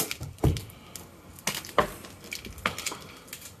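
Painted wooden plank doors of a brick outbuilding being handled: a handful of short, sharp knocks and clicks as one door is pulled shut by its handle and the latch of the next is worked open. The two loudest come in the first second.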